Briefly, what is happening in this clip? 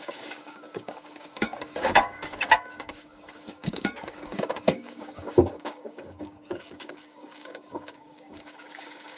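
Rapid, irregular clicking and clattering of hand tools and metal parts as a tractor's hydraulic strainer is refitted.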